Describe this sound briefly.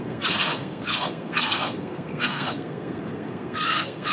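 Male satin bowerbird calling to a female at his bower in courtship display.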